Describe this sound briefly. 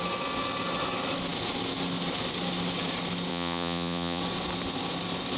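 CNC milling machine cutting an aluminium part with an end mill: a steady machining hum over a high hiss.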